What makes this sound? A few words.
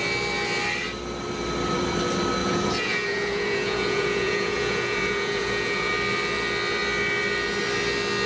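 planer and table saw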